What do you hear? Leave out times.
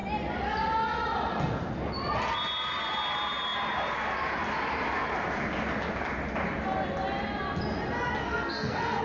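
Volleyball game sounds echoing in a gymnasium: sharp hits of the ball among players' and spectators' voices calling out.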